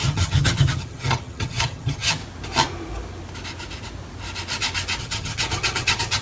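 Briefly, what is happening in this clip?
Pastel stick rubbed across rough watercolour paper in quick back-and-forth strokes.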